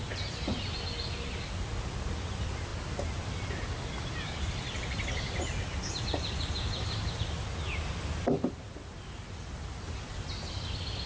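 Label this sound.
power drill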